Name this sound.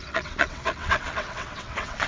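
dog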